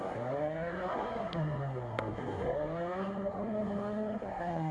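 Off-road 4x4 engine revving up and down as the vehicle ploughs through deep water and mud, with splashing and spray over the engine note. The sound drops away abruptly near the end.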